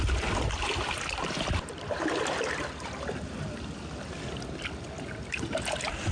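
Shallow seawater splashing and trickling as a rubber-gloved hand grabs in a tidal puddle, with wind rumbling on the microphone for the first two seconds. Then it goes quieter, with a few small clicks and rustles.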